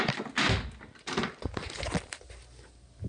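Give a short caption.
A series of thuds and knocks from dunking on a spring-mounted mini basketball hoop hung on a door: the rim and door banging, and the small rubber ball hitting the floor.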